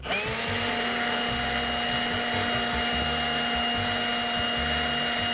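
Cordless battery-powered leaf blower switched on: its motor spins up in a quick rising whine, then runs at a steady high whine over a loud rush of air.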